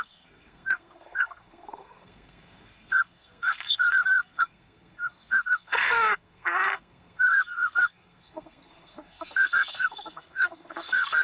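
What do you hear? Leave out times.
Northern pintail ducks calling: runs of short, high whistled notes, with raspier calls between them.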